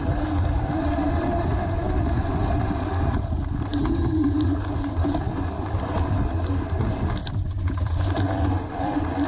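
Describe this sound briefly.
Hardtail mountain bike riding over dirt singletrack, heard through a camera mounted on the bike itself: a steady, loud, rough rumble of the knobby tyre on the trail and of the frame shaking.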